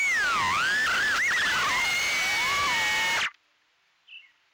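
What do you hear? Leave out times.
Mobula 6 HD tiny whoop drone's motors whining, the pitch swooping up and down with the throttle.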